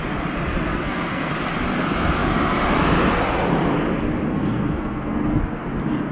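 A vehicle passing on the street: its noise swells to a peak about two and a half seconds in and then fades away.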